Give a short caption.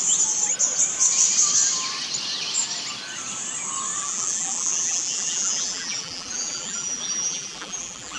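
Morning chorus of many small birds chirping and twittering.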